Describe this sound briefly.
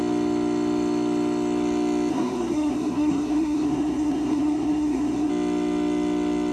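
Donlim espresso machine's electric pump humming steadily while it pulls a long lungo shot.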